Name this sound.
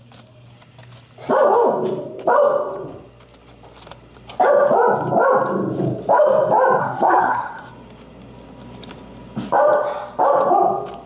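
dog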